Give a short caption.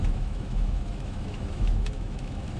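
Car cabin noise while driving on a wet road: a steady low rumble of engine and tyres on wet pavement, with scattered raindrops ticking on the windshield.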